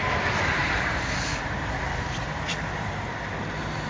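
A steady low hum with background noise, unchanged throughout.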